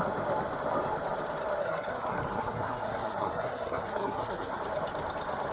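Metal lathe running steadily with a faint held whine, its tool taking a light 0.2 mm facing and outside-diameter cut on a short mild steel workpiece spinning in the three-jaw chuck.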